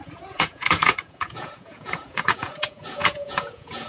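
Plastic laptop case being pried apart with a plastic pry tool: a run of irregular sharp clicks and snaps as the case's clips come loose along the seam.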